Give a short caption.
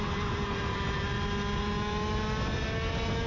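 IAME KA100 100cc two-stroke kart engine heard up close onboard at full throttle, its pitch climbing steadily along the straights.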